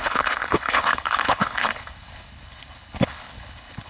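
Crusty snow crunching close to the microphone: a quick run of crackles and scrapes over the first two seconds, loudest about a second in, then quiet.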